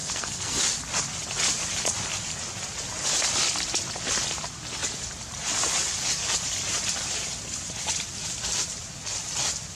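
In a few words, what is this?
rustling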